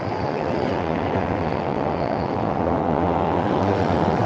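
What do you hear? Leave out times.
Road traffic passing an intersection: car engine and tyre noise on wet pavement swelling and fading as vehicles go by, several times over.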